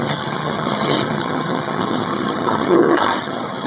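Footsteps and handling noise from someone walking around a car with a phone, over a steady background hum, with a louder short clunk about three seconds in.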